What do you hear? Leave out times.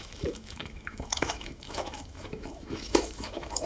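Close-miked chewing.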